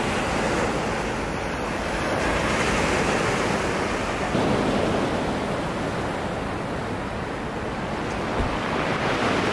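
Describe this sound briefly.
Sea surf washing onto the shore.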